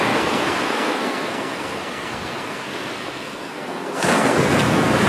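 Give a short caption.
Ocean surf.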